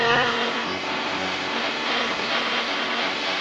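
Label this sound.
background noise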